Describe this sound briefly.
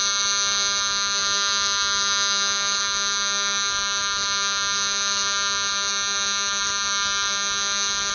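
TIG welding arc burning on aluminum plate, a steady electric buzz with a bright hiss over it, running without a break.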